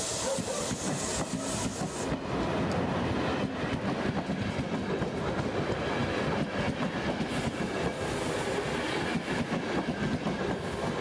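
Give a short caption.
Passenger coaches of an express train passing close at speed, a steady rumble with the clatter of wheels over rail joints.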